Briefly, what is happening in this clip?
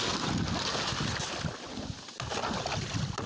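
Wind buffeting the microphone over water splashing as a hooked shark thrashes against the side of a small fishing boat.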